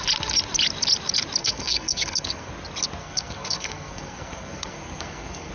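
Baitcasting reel being handled and cranked: a quick, irregular run of small clicks for about three seconds, then a few single clicks.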